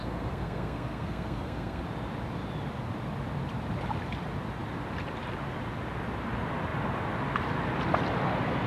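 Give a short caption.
Steady outdoor background rumble and hiss.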